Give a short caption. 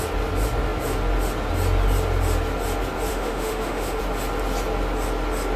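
Pencil sketching on paper: light scratching strokes, quick and repeated, going round a circle. A faint steady hum runs underneath.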